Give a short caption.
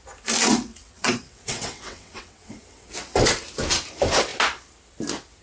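A series of short scraping and rubbing noises, some with a dull knock, from materials and tools being handled on a concrete base.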